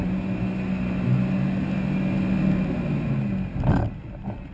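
Polaris RZR XP side-by-side's engine running at a steady throttle. Near the end the engine note falls away, and there is a sudden loud knock.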